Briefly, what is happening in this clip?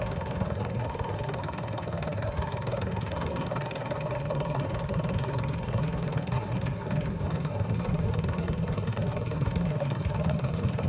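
UTB 650 tractor's diesel engine starting on a cold start.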